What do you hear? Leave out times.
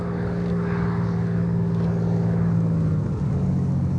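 Supermarine Spitfires' Rolls-Royce Merlin V-12 engines running at high power on takeoff and low passes along the runway.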